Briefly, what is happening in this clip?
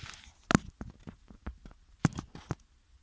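Crunching and rustling in dry leaf litter.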